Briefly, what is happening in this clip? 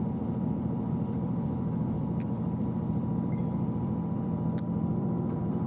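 Cabin sound of a Class 158 diesel multiple unit under way: the steady drone of its underfloor diesel engine with the running noise of the train beneath.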